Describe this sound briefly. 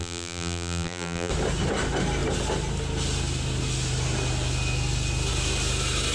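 Forklift running: a steady low engine hum with scattered clunks and knocks.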